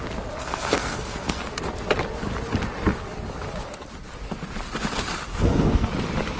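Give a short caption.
Wind buffeting the microphone.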